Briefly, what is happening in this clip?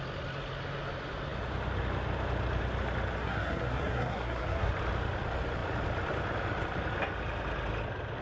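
Vintage Massey Ferguson tractor engines running steadily under load while pulling field implements.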